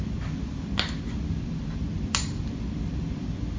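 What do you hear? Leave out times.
Light metallic clicks and taps from a ratcheting combination wrench and small carburetor parts being handled.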